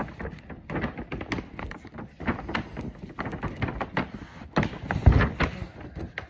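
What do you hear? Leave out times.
Paper shopping bag crinkling and rustling in quick, irregular crackles as a box is pulled out of it.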